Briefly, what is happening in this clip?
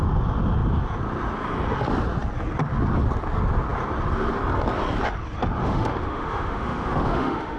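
Skateboard wheels rolling over a rough concrete bowl.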